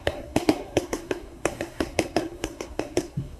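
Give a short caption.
Chalk tapping on a chalkboard while characters are written.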